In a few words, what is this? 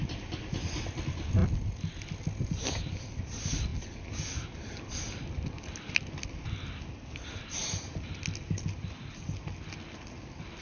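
wind noise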